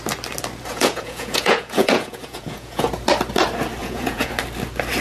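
Small cardboard box being handled and opened by hand: a run of sharp cardboard taps and snaps, the loudest a little under two seconds in, with fainter ticks between.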